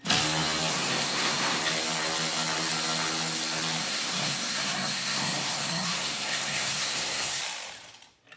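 Milwaukee M12 3/8-inch cordless ratchet running steadily for about seven seconds with an even motor whine, backing a bolt out of a TV wall mount. It trails off about seven and a half seconds in as the trigger is let go.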